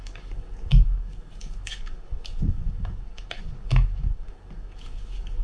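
Small metal clicks and scrapes of a screwdriver tip prying at parts around the gear shaft on a Shimano TLD 25 reel's side plate, with a dull knock of handling about half a second in and another about three and a half seconds in.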